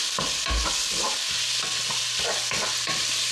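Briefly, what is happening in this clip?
Marinated pork sizzling and frying in hot oil with sautéed garlic, onion and ginger.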